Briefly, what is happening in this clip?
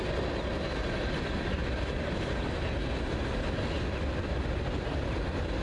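Long freight train of covered hopper cars rolling steadily over a ballasted concrete bridge: a continuous rumble of steel wheels on rail.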